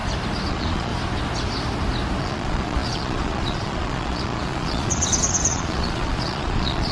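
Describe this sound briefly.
Birds chirping in short high calls over a steady background hiss.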